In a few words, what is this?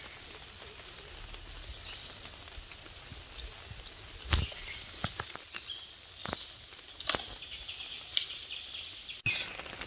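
ambience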